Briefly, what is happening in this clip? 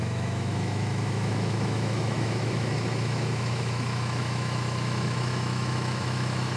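Motorcycle engine running at low speed, its note rising and falling slightly with the throttle as the bike is ridden through slow turns.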